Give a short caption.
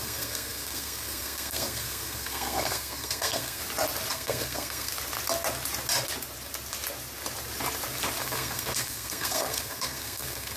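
Chopped onion and garlic sizzling in hot oil in a metal kadhai, frying towards light brown, while a perforated metal spatula stirs them, scraping and clicking against the pan many times.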